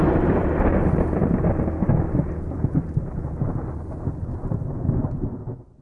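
Rolling thunder from a thunderclap, rumbling and slowly fading away with a rain-like hiss before it stops.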